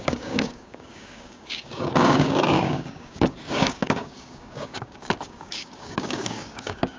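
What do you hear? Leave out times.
Handling noise from the accordions and camera being moved about: irregular scrapes, rubs and knocks.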